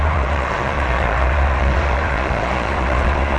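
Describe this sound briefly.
Coast Guard patrol ship passing at speed: a steady low engine drone over the rush of its wake.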